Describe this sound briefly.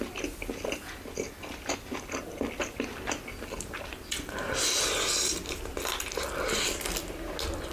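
Close-miked eating sounds: wet chewing and mouth smacks in a dense run of small clicks as khichuri and chicken curry are eaten by hand.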